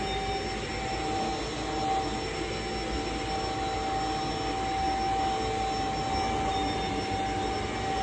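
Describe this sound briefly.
Cordless stick vacuum running steadily as its powered floorhead is pushed over carpet and a rug, with a constant high motor whine over the rush of air.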